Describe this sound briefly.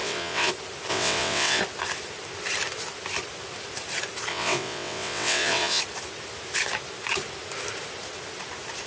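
1992 Upper Deck baseball cards being flipped through by hand, one card at a time slid from the front of the stack to the back.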